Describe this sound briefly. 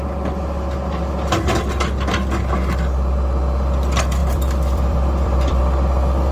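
Excavator diesel engine running steadily under hydraulic load.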